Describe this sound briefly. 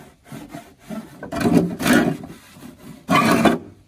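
Irregular rubbing and scraping strokes of hand work on a hard surface.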